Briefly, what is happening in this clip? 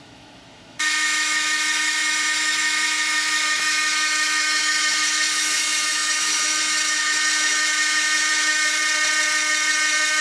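Dremel rotary tool on a homemade CNC machine spinning at high speed while a 40-degree 0.2 mm V-shaped engraving bit routes traces into a copper-clad circuit board.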